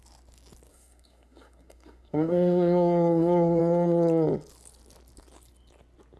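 Someone biting into and chewing a crispy double-fried chicken wing, with faint crunches. About two seconds in comes a long, steady hummed 'mmm' of enjoyment lasting about two seconds.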